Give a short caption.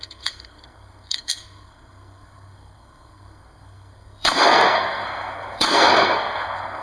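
A few light clicks as a Glock 19 9mm pistol is readied.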